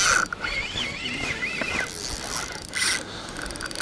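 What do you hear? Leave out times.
Savage Gear SG8 4000 FD spinning reel being cranked, its gears whirring as line winds onto the spool with the rod bent under the load of a hooked fish.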